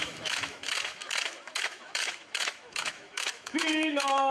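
An even beat of sharp claps, about two and a half a second. Near the end a voice breaks into a long shout that falls in pitch in steps.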